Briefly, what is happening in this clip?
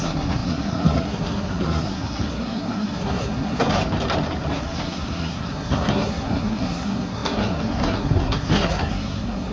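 Hyundai 220LS crawler excavator's diesel engine running steadily under load while its bucket digs into dirt and rock. Scattered knocks and clatters of stones scraping and striking the bucket recur throughout.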